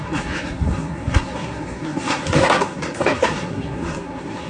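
Scattered light knocks, taps and scuffs from a Siberian husky moving about and putting its front paws up against a glass sliding window and its sill.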